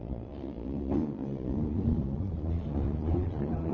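London Underground tube train running along the platform: a loud, steady rail rumble with a sharper clack about half a second in.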